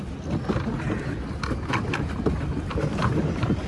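Wind buffeting the microphone over water churning and lapping around a pedal boat as it is pedalled, with a few light clicks around the middle.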